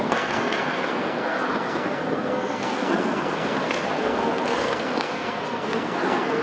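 Ice hockey sticks and puck clacking on the ice and boards, several sharp knocks spread over a few seconds, over a steady murmur of voices in a reverberant rink.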